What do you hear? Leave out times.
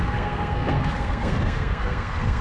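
Wind buffeting the microphone: a gusting low rumble with hiss.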